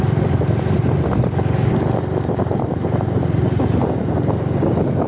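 Steady low rumble of a car being driven, with wind noise on the microphone.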